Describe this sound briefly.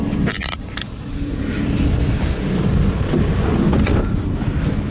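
John Deere 310SK backhoe's diesel engine idling steadily, growing louder.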